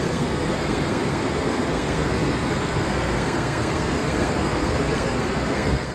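Steady rushing road and wind noise of a car driving, which dips out for a split second near the end.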